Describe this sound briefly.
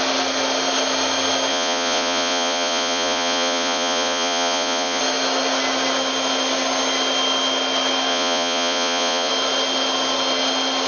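CNC mill spindle running steadily while a small end mill rough-cuts a pocket in a block of foam: an even whir and hiss with a constant hum and a faint high whine.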